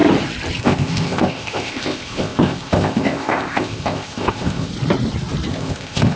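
Footsteps along a dock, each a short soft knock, coming nearly two a second over a low steady hiss.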